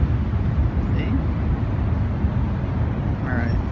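Steady street traffic noise, a continuous low rumble of passing vehicles.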